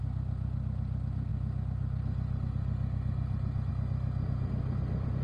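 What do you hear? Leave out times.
LPG engine of a Clark C500-55 forklift running steadily at idle.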